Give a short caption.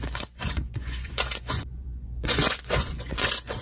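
Hands squishing, poking and stretching a jelly slime: irregular clusters of sticky clicks and crackles, with quieter stretches between.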